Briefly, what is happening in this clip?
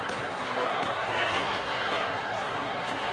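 Indoor volleyball rally: a few sharp ball hits and players moving on the sport court, under overlapping shouts and chatter from players and spectators echoing in a large hall.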